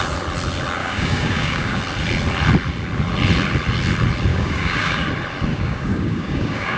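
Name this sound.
turboprop aircraft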